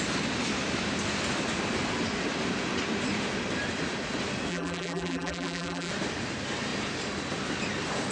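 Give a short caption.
Freight cars rolling past at track speed, wheels clattering steadily over the rail joints.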